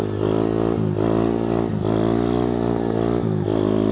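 Honda 125 motorcycle engine revving hard during a wheelie; the engine note rises, then drops sharply about three times as the throttle is worked.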